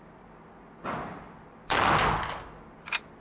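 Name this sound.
rifle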